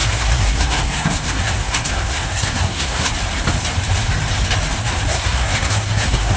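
Rain falling on a roof: a steady hiss full of small ticks, over a low rumble.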